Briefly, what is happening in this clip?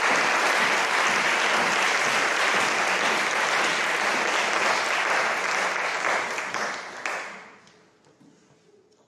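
Audience applauding.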